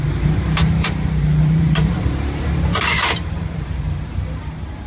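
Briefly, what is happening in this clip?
Low engine rumble of a motor vehicle, swelling and easing, under a few sharp clinks of metal utensils on stainless steel bowls and pans.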